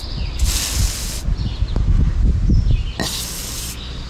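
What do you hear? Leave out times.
Aerosol can of AeroKroil penetrating oil spraying in about ten short hissing bursts.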